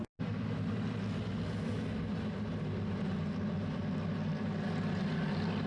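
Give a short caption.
Engines of a field of hobby-class race trucks (small pickups) running around an oval track in a steady loud drone, rising and falling a little as the pack passes.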